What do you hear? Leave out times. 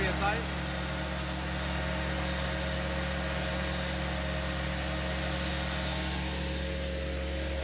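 Prochem Performer 405 truck-mount carpet-cleaning machine running steadily.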